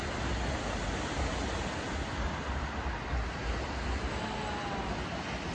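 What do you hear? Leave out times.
Surf breaking on a beach, with wind buffeting the microphone in a low, uneven rumble.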